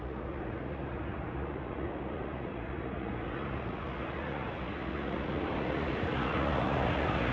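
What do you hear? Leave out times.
Airbus A330-300 airliner's twin jet engines on final approach, a loud steady rumble with a whine.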